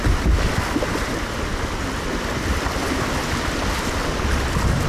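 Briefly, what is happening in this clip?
River rapids rushing: a steady, loud wash of whitewater close to the microphone, with a few low thumps.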